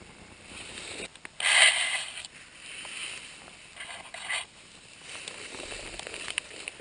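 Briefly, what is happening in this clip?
Low rumbling microphone noise from wind and handling, with rustling of ferns and jacket fabric.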